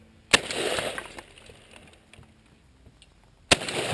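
Two gunshots about three seconds apart, fired at close range into a CPR training manikin. Each shot is a sharp crack followed by about a second of clattering, decaying noise.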